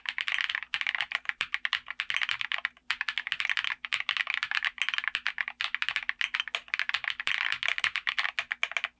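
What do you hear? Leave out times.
Typing on a KiiBOOM Phantom 81 V2 mechanical keyboard with KiiBOOM Crystal linear switches, a PC plate and a gasket-mounted acrylic case.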